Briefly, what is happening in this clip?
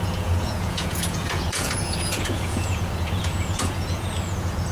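Steady low hum of the Jeep Wrangler YJ idling, with scattered, irregular clicks and taps. No regular flasher ticking: the turn signal is not flashing because the stock flasher does not work with the low-resistance LED bulbs.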